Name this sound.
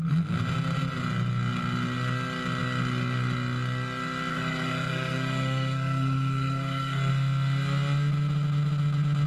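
fire pump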